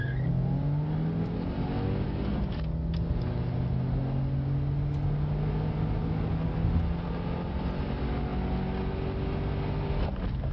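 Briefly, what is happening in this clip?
Two cars accelerating hard from a standstill, heard from inside their cabins with both soundtracks mixed together: the Audi A6 C6's supercharged 3.0 TFSI V6 and the Opel Vectra A's 2.0 eight-valve four-cylinder. The engine notes rise and drop back at each gear change.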